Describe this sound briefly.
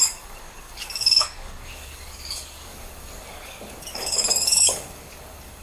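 Spider monkeys calling.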